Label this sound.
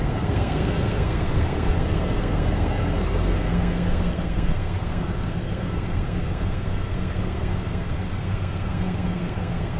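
bus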